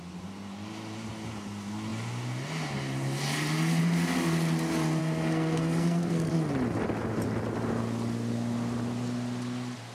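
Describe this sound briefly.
Rally car engine under hard acceleration.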